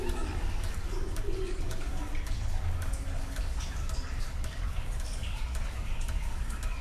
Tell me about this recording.
Trekvlietplein railway bridge after the rain, Den Haag